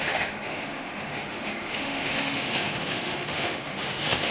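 Plastic shopping bag and cellophane wrapping rustling and crinkling as a wrapped item is handled, with sharper crinkles near the end.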